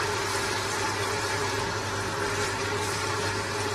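Green ginger-and-garlic paste sizzling steadily in hot vegetable oil in a stainless steel stock pot as it is stirred, frying on a high heat to cook off its raw smell.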